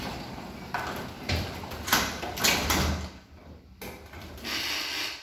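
Sectional garage door with newly replaced cable pulleys running down on its opener, rumbling and rattling along the tracks, with several loud clunks and knocks about one and a half to two and a half seconds in. It cuts off suddenly near the end.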